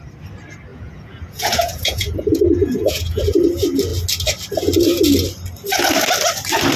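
Domestic pigeons cooing in repeated low bursts, starting about one and a half seconds in, then a loud flurry of wing flapping near the end.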